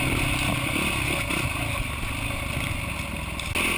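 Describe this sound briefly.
Dirt bike engine running under the rider, heard from a camera mounted on the bike, with a few sharp knocks and clatter in the first part.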